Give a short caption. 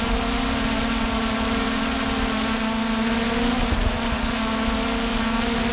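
3DR Iris+ quadcopter's four brushless motors and propellers humming at a steady pitch, heard from the camera on the drone, with a rough low rumble underneath.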